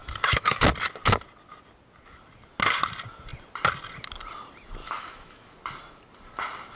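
Loud knocks and rattles of tactical gear bumping against a body-worn camera while walking, a quick cluster of sharp knocks about half a second in, then single knocks or crunches about once a second that get fainter.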